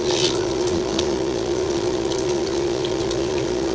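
Steady electric hum from the pump of a stainless-steel pet water fountain, with a corgi's tongue now and then licking and clicking against an empty plastic food bowl.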